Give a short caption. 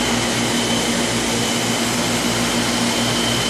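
Aquarium equipment running: a steady mechanical whir with a low hum and a thin, high whine, unchanging throughout.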